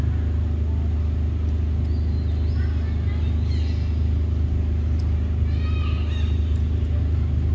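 A steady low rumble, with a few short, high, pitched calls over it about two and a half to three and a half seconds in and again around five and a half to six and a half seconds in.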